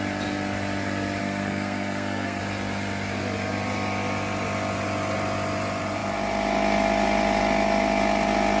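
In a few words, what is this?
engine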